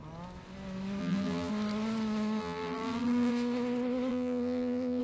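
Honda Civic Type R rally car's four-cylinder engine at full throttle as the car passes close. The revs climb about half a second in and then hold high, the pitch still rising slowly, until the sound cuts off suddenly at the end.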